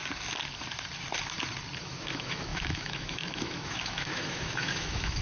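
One-inch black poly drop pipe, with pump cable and safety rope, fed hand over hand down a PVC well casing as a submersible solar pump is lowered into a deep well: faint scattered scrapes and clicks of pipe and cable against the casing, with a low rumble about five seconds in.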